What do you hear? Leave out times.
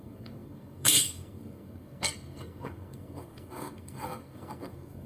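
Ring-pull lid of a canned tuna tin being opened and the open can handled.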